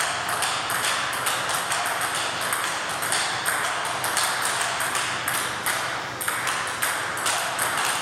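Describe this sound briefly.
Table tennis balls clicking off bats and tables in quick rallies on more than one table, a busy stream of overlapping pings.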